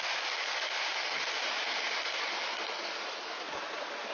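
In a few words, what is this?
model steam locomotive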